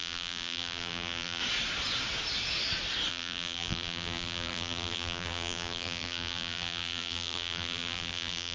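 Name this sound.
bird flock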